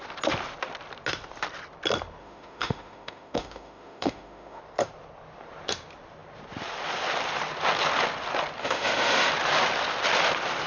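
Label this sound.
knocks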